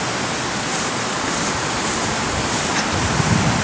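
A fast-flowing river rushing, heard as a steady, even hiss.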